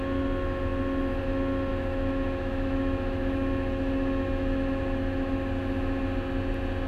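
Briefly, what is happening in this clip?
Cat small wheel loader's diesel engine held at about 1,800 rpm, heard from inside the cab, as the hydraulics raise the loaded bucket through the lift range: a steady, even hum.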